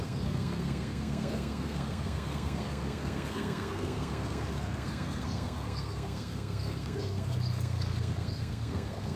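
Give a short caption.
Open-field ambience.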